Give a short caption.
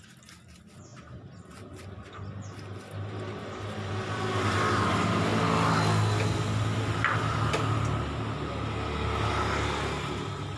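Brush scrubbing dirty starter-motor parts in a tray of cleaning liquid.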